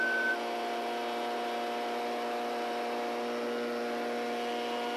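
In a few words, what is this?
leaf blower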